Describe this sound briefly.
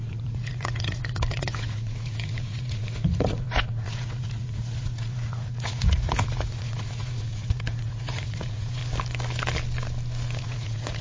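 Water-soaked gym chalk crumbled and squeezed by hand: irregular crunching and crackling.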